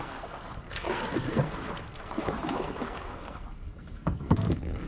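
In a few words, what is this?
kayak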